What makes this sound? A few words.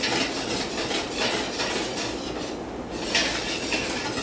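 whisk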